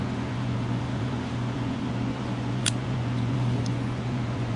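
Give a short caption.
Steady low machine hum, like a running fan or motor.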